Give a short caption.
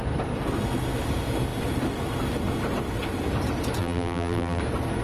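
Sulzer 12-cylinder diesel engine of a 060-DA (LDE2100) diesel-electric locomotive running steadily under way, heard from the cab, with the wheels rolling over the rails.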